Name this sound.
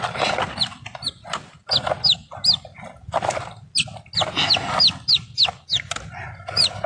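chick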